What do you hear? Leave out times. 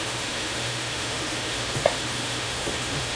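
Diced chicken sizzling in oil in a skillet, a steady frying hiss.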